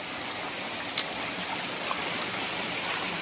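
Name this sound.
creek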